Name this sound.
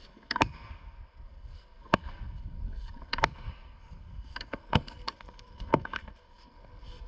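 felling wedge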